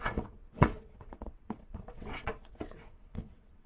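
Hands handling and starting to open a tablet's cardboard retail box: scattered clicks, taps and scrapes, with one sharp knock a little under a second in.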